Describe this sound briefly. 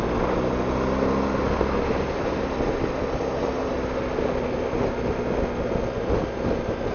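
BMW R 1250 GS Adventure's boxer-twin engine running under way, under a steady rush of wind and road noise.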